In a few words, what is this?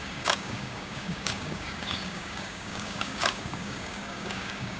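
clicks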